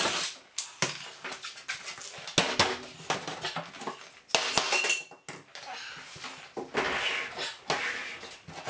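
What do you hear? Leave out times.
Cordless drill-driver running in short bursts to take out screws, with metallic clatter and knocks as a kitchen base cupboard is taken apart.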